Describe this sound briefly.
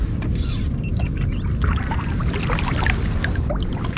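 Canoe paddle working calm river water.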